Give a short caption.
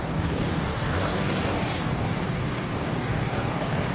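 Engine and road noise from a vehicle moving through city traffic.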